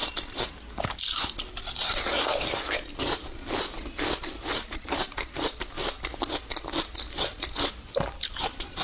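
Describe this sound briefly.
Close-miked crunching and chewing of raw yacon, a crisp root with lots of juice, with a few louder bites.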